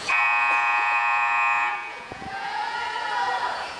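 Sports-hall scoreboard buzzer sounding one steady, loud blast of about a second and a half, which cuts off abruptly. Girls' voices calling out follow.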